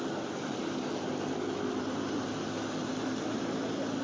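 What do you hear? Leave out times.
Pond aerator running: a steady motor drone with a low, even hum and a haze of churning water.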